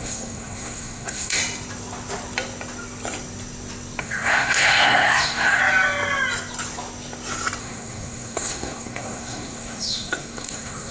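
Wooden spatulas stirring a pot of mung bean soup, clicking and knocking against the pot now and then. A rooster crows once about four and a half seconds in, one falling call of about a second and a half, the loudest sound here.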